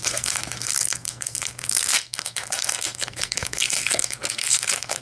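Plastic Magic: The Gathering booster-pack wrapper crinkling and tearing as it is pulled open by hand, a dense run of irregular crackles.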